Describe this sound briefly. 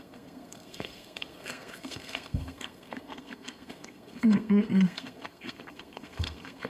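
Close-miked eating of a seafood boil: chewing and lip smacks with many wet clicks, and hands squishing through sauce-soaked food in a glass bowl.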